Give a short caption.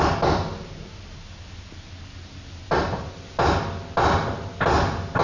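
Steel hammer striking a steel bolt, driving it through the track bar end and its mounting bracket. There is a single metal-on-metal blow.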